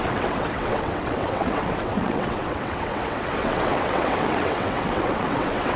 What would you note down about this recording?
sound of the waves, Zoom H2n MS+XY